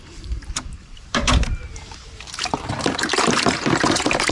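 Water splashing in a plastic tub as cooked blue swimmer crabs are washed out and broken apart by hand. There is a heavier splash about one and a half seconds in, then from about halfway a continuous run of splashing and crackling.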